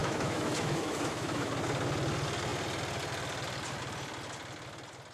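Small boat's engine running steadily with a fast low chugging, fading out near the end.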